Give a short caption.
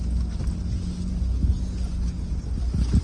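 Low, steady rumble of a pickup truck's engine and tyres crawling over a rough dirt trail, heard from inside the cab.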